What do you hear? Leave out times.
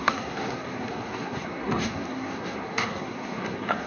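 Steady faint hiss with about a dozen light, irregular clicks and taps.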